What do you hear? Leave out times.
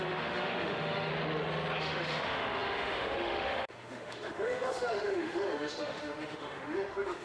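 Propeller warbird's piston engine droning steadily as it flies a display.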